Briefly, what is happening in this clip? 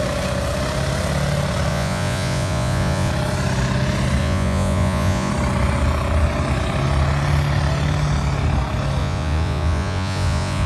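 Vintage tractor's diesel engine running flat out under heavy load as it drags a weight-transfer pulling sled, a loud, steady, hard-working note. Thick black exhaust smoke marks it as heavily fuelled at full throttle.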